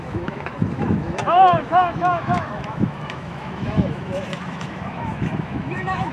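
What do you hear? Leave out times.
Distant voices of players and spectators calling out at a youth baseball field.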